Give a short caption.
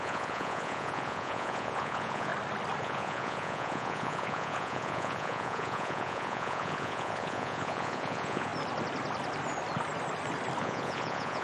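Steady rush of flowing water, like a small waterfall or stream, with faint quick high trills now and then.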